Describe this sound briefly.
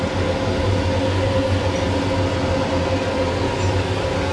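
Steady running noise of a moving Amtrak passenger car heard from inside its lavatory: a continuous rumble with a few constant hum tones.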